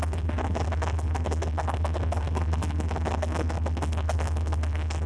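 Everglades airboat's engine and propeller droning steadily, a constant low hum, with a dense rapid crackling over it.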